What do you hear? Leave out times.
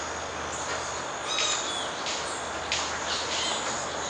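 Tropical forest ambience.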